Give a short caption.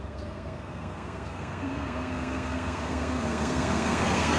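Road traffic passing close by.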